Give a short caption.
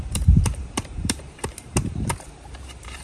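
A blade chopping.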